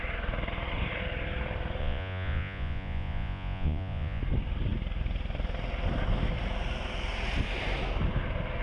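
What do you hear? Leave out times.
Airbus H130 helicopter flying overhead with a Bambi bucket slung beneath, its turbine engine and rotor running steadily.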